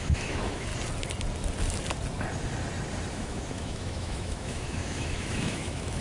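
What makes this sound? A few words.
woodland ambience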